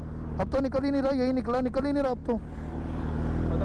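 Suzuki Hayabusa's inline-four engine idling steadily, growing a little louder near the end.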